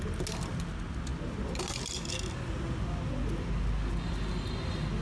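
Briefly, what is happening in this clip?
Sharp clicks and light plastic clatter of a circuit board and ribbon-cable connectors being handled and plugged together.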